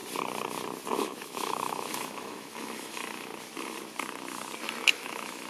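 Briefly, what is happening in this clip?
Kitten purring steadily, close up, while it is rubbed dry with a terry towel, with towel rustling and a few small clicks.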